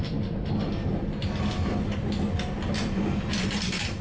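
Running noise of a moving passenger train coach heard in its vestibule: a steady low rumble and hum with irregular rattles and clacks from the carriage. The sharpest knock comes right at the start.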